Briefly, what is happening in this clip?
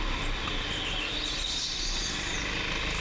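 Go-kart engine running steadily at racing speed, heard from onboard the kart, with continuous wind and track noise.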